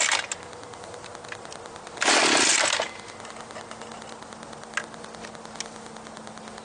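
Gas string trimmer pull-started from cold: two pulls on the recoil starter, each a loud sputtering rasp under a second long, about two seconds apart. After the second pull the engine keeps running at a low, steady idle.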